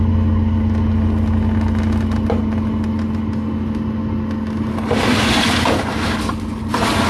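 Aluminium foil pan crinkling and scraping as it is handled and slid onto a toaster oven's wire rack, in bursts from about five seconds in, over a steady low hum. A single sharp click about two and a half seconds in.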